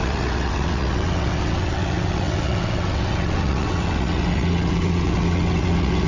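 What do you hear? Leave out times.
Tractor diesel engine running steadily while coupled by a shaft to a brick-making machine's gearbox.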